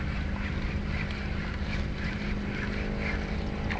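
A boat engine running steadily, a low even drone.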